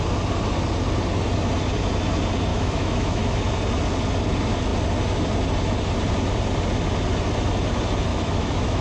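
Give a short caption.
Semi-truck diesel engine idling: a loud, steady low hum under an even noise that does not change.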